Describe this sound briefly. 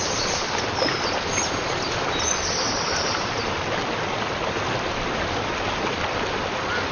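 Shallow mountain river running steadily over boulders and a small cascade: a constant rush of water.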